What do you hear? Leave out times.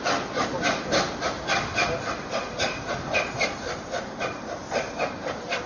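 Exhaust beats of LNER A4 Pacific No. 4464 Bittern, a three-cylinder steam locomotive, chuffing as it pulls away, over a steady hiss of steam.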